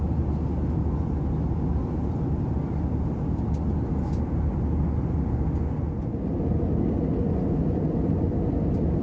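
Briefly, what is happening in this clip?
Steady in-flight cabin noise of an Airbus A320: a loud, even rumble of engines and airflow heard from a passenger window seat.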